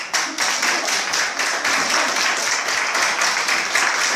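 A small audience applauding by hand. It starts with a few separate claps and within about half a second fills in to steady, dense clapping.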